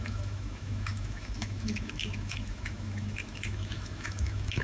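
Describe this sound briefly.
Kitten chewing and biting raw minced meat from a bowl: irregular small wet clicks and smacks. A faint steady low hum runs underneath.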